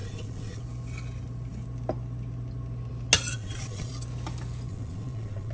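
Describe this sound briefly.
Metal spoon scraping and clinking against a stainless steel skillet and a colander while the fat is drained off browned ground beef.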